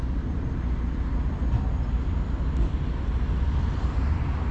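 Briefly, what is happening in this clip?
Passenger train running along the track, heard from the driver's cab as a steady low rumble.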